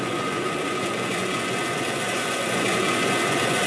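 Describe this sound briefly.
Rocket engine roar from a SpaceX Super Heavy booster's Raptor engines firing during its descent burn. It opens as a deep rumble with crackling.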